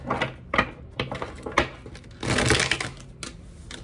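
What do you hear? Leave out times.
Tarot cards being shuffled by hand: irregular snaps and clicks of cards against each other.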